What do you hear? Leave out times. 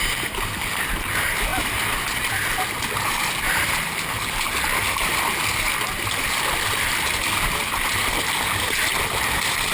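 Muffled low rumble of a chest-mounted GoPro being jostled as the wearer runs, with faint, indistinct voices of other racers.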